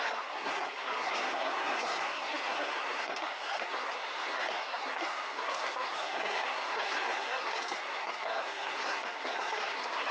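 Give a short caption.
Wooden passenger coaches of a steam excursion train rolling past close by, their wheels clicking and rattling over the rail joints in an irregular run of sharp clicks over a steady rumble of the cars.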